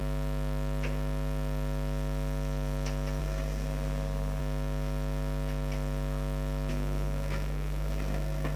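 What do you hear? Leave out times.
Steady electrical mains hum with a stack of evenly spaced overtones.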